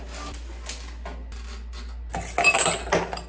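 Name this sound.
ice cubes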